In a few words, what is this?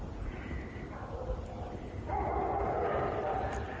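dog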